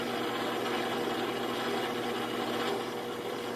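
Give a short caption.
Metal lathe running while its tool takes a light cleanup pass on a bar stock: a steady mix of motor hum and cutting noise.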